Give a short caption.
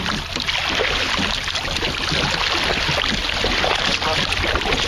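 Kayak being paddled through shallow water, the paddle blades splashing and water washing around the hull, under steady wind noise on the microphone. Brief faint voices come through in places.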